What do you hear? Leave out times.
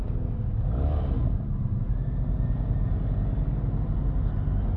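Benelli TRK 502 motorcycle's parallel-twin engine running under a steady low rumble of road and wind noise.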